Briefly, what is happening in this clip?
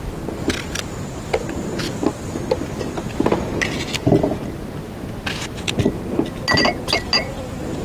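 Irregular sharp clinks of glass jars and a metal spoon knocking against glass as cucumbers are packed into jars.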